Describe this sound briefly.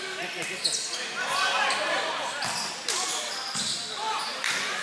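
Echoing gym sounds of a volleyball game: the ball being struck and bouncing on the court in short knocks, with players and spectators shouting and talking.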